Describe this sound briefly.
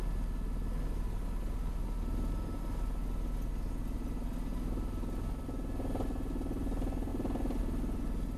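Helicopter in flight, its engine and rotor making a loud, steady low rumble with a faint whine above it.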